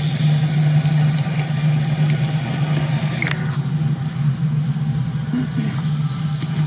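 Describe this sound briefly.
A steady low mechanical hum, such as a motor running.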